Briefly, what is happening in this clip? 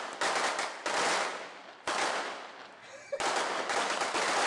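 Firecracker strings going off in a dense, rapid crackle of bangs.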